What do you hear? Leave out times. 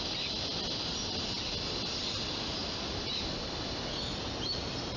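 Birds chirping in bushland.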